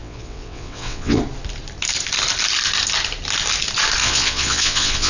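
Foil wrapper of a football trading-card pack crinkling as it is handled and torn open by hand, louder and denser from about one and a half seconds in.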